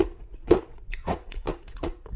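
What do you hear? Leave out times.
Close-up crunching of matcha-powdered ice being bitten and chewed: a rapid string of crisp crunches.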